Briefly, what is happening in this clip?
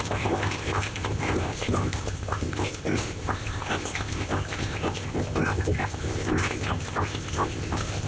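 Pigs feeding at a trough: a dense run of wet chewing and slurping smacks, with an occasional grunt.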